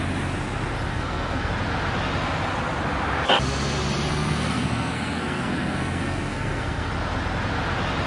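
Steady engine and road noise inside a car cabin as picked up by a dashcam, with one brief sharp click about three and a half seconds in.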